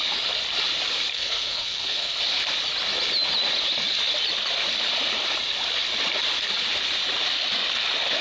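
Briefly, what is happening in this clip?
An elephant splashing and sloshing water as it bathes in a pool.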